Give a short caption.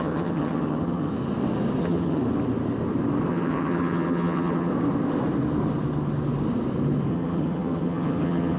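Street noise with vehicle engines running, mixed with indistinct voices that no words can be made out of.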